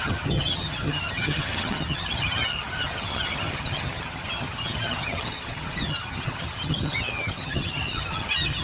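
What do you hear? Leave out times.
A flock of gulls calling over the water.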